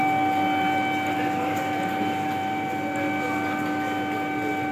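Horn of an electric local (EMU) train sounding one long steady blast as the train sets off.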